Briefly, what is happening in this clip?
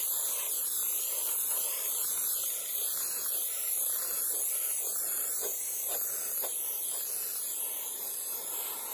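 Harbor Freight media blaster spraying abrasive through its nozzle onto a painted cast iron base.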